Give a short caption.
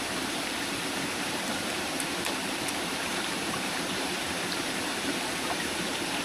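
Stream water running steadily.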